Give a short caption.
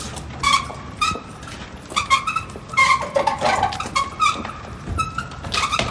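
Wheels of a folding casket cart squeaking again and again as it is rolled along, short high squeaks in an uneven rhythm.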